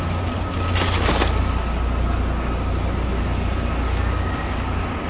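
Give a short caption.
Low, steady rumble of a plastic shopping cart being pushed along a store floor.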